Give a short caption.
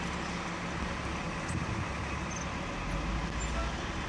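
Diesel engines of fire apparatus, a tiller ladder truck and a fire engine, running as they drive slowly past: a steady low engine hum under an even hiss of background noise.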